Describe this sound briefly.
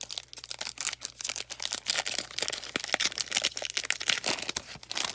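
Foil wrapper of a Panini Donruss basketball card pack being torn open and peeled off the cards by hand.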